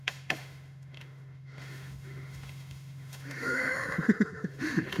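Branches crack and rustle a few times as they are dragged off the track, over a steady low hum. About three seconds in, a man breaks into loud, wavering laughter that runs to the end.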